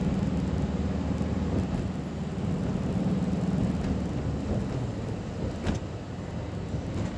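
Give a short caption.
Road and engine noise inside a moving passenger van: a steady low rumble with a few short knocks along the way.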